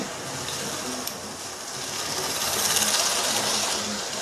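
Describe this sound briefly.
Toy model train running round a loop of track.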